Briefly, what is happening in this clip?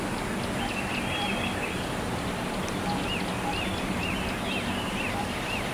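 Steady low hum and hiss.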